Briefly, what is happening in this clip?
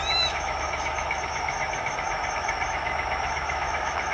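Distant diesel locomotive engine running, slowly growing louder, under a steady high insect trill.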